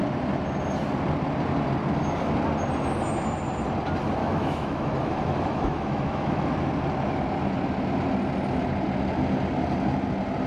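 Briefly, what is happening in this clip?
2012 KME pumper fire engine's diesel engine running as the truck backs up.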